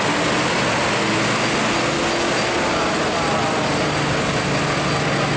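Diesel engine of a Nissan Diesel (UD Trucks) CWA260 tandem-axle dump truck running loudly and steadily as the truck rounds a bend close by and pulls away.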